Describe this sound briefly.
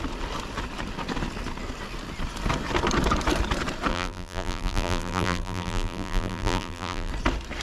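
Downhill mountain bike (Canyon Torque Mullet CF8) descending a dirt trail. Wind rushes over the microphone, and the tyres roll over dirt and rocks while the bike rattles with frequent sharp knocks from bumps.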